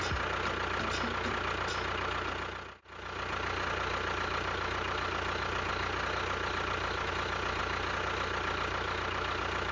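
Small motor running steadily, with a low hum and a steady whine. It cuts out for an instant about two and a half seconds in and drops away about a second before the end.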